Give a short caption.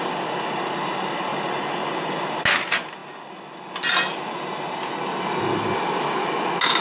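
Brass 7.7 Japanese rifle cases clinking as a homemade annealer's wheel drops them out of the torch flame into an aluminium tray.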